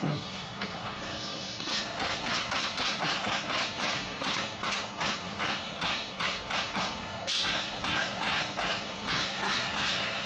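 Pneumatic fastening guns firing in quick succession into OSB roof decking, about three shots a second. The shots start about one and a half seconds in and stop about a second before the end, with a short air hiss midway, over a steady factory hum.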